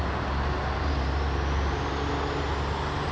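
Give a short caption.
Scania 143M's V8 diesel engine pulling a car-transporter laden with cars uphill under load.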